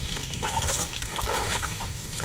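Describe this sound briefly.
Pangasius catfish (trey pra) surfacing to feed.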